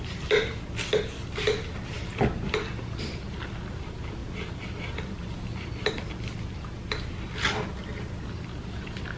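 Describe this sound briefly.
Kitchen knife cutting down through a baked taco lasagna.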